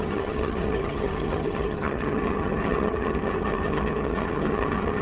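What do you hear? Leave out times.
Small bench drill running while drilling through a small steel pawl held in a vise.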